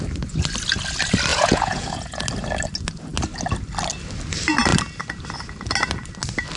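Liquid being poured into cookware, with clinks of metal cookware and many scattered sharp clicks.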